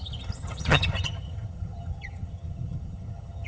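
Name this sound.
osprey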